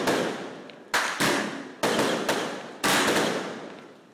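Aerial fireworks bursting overhead in a steady volley: four loud bangs about a second apart, each fading away in a crackling hiss.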